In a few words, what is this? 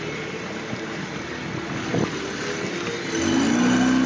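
outboard motor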